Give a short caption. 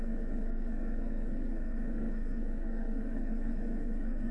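Mitsubishi Delica's 2.8-litre four-cylinder turbo-diesel engine idling steadily, heard from inside the cab while the van stands still.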